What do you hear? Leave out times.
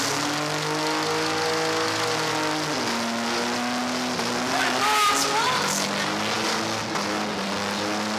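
Several demolition derby cars' engines revving hard together, their pitch rising and falling as the drivers rev and let off.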